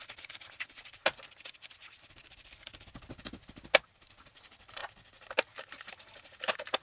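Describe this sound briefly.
Vintage Photo distress ink pad dabbed and rubbed along the edges of a cardstock page.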